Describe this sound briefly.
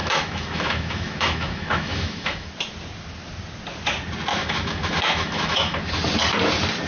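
Irregular clicks, taps and knocks of hands handling and fitting the wing struts and plastic parts on a foam RC airplane fuselage.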